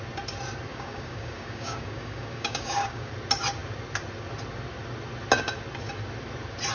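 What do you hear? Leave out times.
Slotted spatula scraping and clinking against a pan as stir-fried broccoli is tipped and pushed out into a ceramic bowl: a dozen or so scattered clinks and scrapes over a steady low hum.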